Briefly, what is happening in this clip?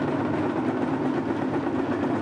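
Steady, unbroken din of a very large outdoor crowd, with no single voice standing out.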